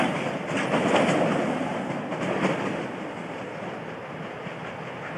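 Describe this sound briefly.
Wheels of a rake of InterCity Mark 3 passenger coaches clattering over pointwork as the train passes and draws away.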